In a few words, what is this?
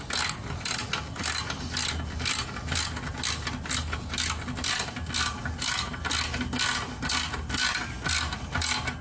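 ratchet wrench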